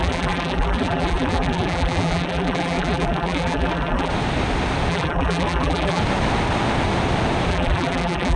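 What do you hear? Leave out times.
Steady rushing noise of air over the onboard microphone of a Wing Dragon flying-wing RC plane in flight, an even hiss with no distinct motor tone.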